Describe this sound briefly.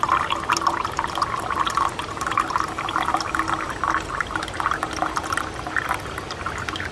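Boiled coffee poured from a stainless camp pot through its spout strainer into a stainless steel mug: a steady trickling pour with splashing as the mug fills.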